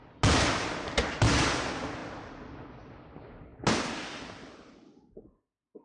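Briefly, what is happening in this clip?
Aerial firework shells bursting, about a dozen sharp booms, each trailing off in a long rolling echo.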